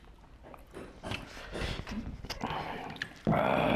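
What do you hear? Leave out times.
Eating by hand: soft chewing, lip smacks and small clicks of fingers and food on plates.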